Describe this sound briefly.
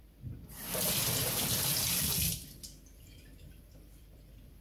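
Takamura Chromax knife blade stroked back and forth on a wet Suehiro Cerax #1000 water stone, first in quick continuous strokes.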